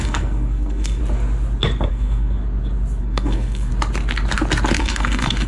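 A utensil beating thick cake batter by hand in a glass bowl, clicking and scraping against the glass in quick strokes. The clicks come faster and thicker in the second half, with one sharper knock about one and a half seconds in.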